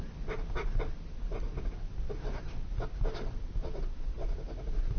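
Fine steel nib of a Hong Dian 920 fountain pen writing on Clairefontaine 90 gsm paper: a faint, irregular series of short strokes as the letters are formed.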